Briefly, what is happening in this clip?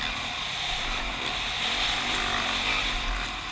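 Motocross bike engine revving hard, its pitch rising and falling again and again as the bike is ridden round the track, over a constant low rumble.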